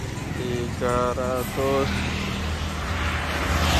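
Road traffic: a steady low engine hum, with the rushing noise of a passing vehicle swelling towards the end. A voice speaks briefly about a second in.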